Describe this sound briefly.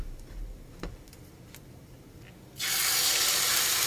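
A metal spatula clicks and scrapes against a nonstick frying pan.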